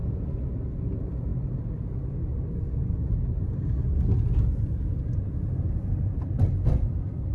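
Road noise inside a moving car: a steady low rumble of engine and tyres at road speed, with brief louder swells about four and six and a half seconds in.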